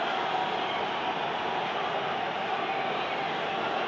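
Steady, even background noise of a football stadium crowd, low in a television broadcast mix with no sharp cheers or whistles.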